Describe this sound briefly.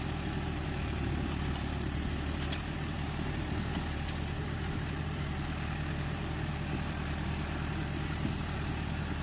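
Tractor engine running steadily under load while pulling a mounted disc plough through the soil, with an even low drone.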